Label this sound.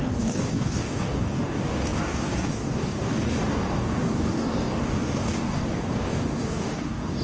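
waves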